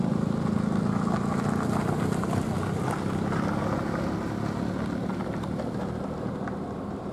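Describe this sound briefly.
Small pickup truck's engine running as it pulls away, its low engine note fading gradually as the truck moves off into the distance.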